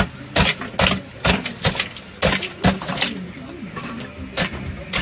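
Knife point stabbing into block ice to break it up: a series of sharp, irregular knocks and cracks, about ten in five seconds.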